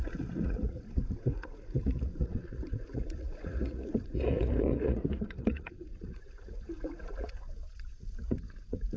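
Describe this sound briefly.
Water sloshing and gurgling around a camera held underwater by a swimming snorkeler, a steady low churning full of small irregular knocks.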